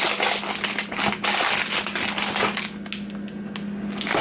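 Close rustling, crinkling and clicking handling noise, busiest in the first three seconds and sparser after, over a steady low hum.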